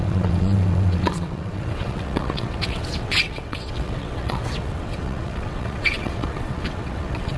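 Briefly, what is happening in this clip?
Outdoor tennis court between points.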